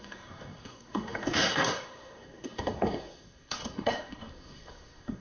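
A soldering station and its iron being handled and set down on a workbench among tools: several separate knocks and clatters spread over a few seconds, the loudest about one and a half seconds in.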